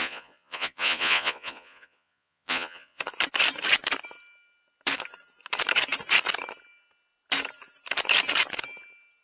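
Four rapid shots from a bolt-action .308 Winchester rifle, about two and a half seconds apart. Each is followed by the clatter of the bolt being worked and a brief metallic ringing as the spent case is ejected.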